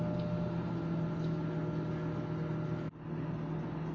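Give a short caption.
Microwave oven.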